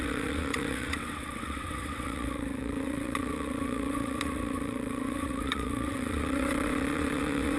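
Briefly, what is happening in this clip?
Suzuki DR-Z400 dirt bike's single-cylinder four-stroke engine running under riding load, its revs rising and falling, with scattered sharp clicks.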